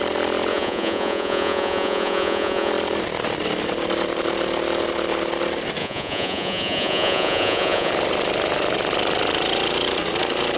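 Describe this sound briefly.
Small petrol engine of an indoor rental go-kart, heard from the driver's seat, repeatedly climbing in pitch under throttle down the straights and dropping back as the driver lifts for the corners.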